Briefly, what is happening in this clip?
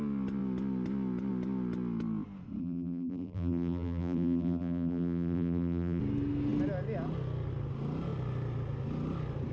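Small street motorcycle engines running and revving, their pitch rising and falling as the throttle is worked.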